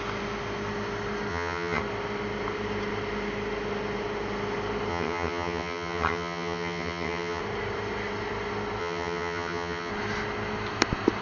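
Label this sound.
motorboat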